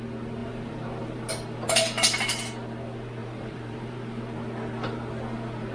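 Plastic door trim panel of a 2007 Toyota 4Runner clicking and rattling as it is pried at, a quick cluster of clinks about one and a half seconds in and a single click near the end, the panel still held by its clips. A steady low electrical hum runs underneath.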